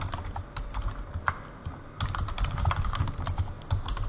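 Typing on a computer keyboard: a run of quick key clicks, with a short lull about two seconds in.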